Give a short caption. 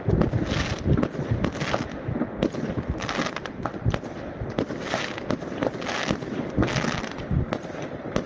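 New Year's Eve fireworks going off around a neighbourhood.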